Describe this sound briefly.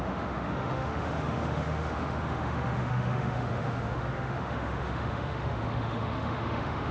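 Street traffic: a steady mix of car and truck engines running at low speed with tyre noise.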